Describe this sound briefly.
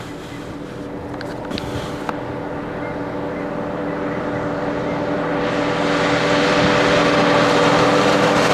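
A 1983 GAZ-53A fire truck's V8 petrol engine, with tyre noise, approaching at road speed.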